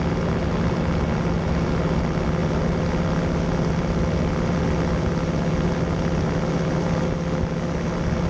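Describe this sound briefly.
CGS Hawk ultralight's pusher engine and propeller running steadily in cruise flight, a constant drone that holds one pitch throughout.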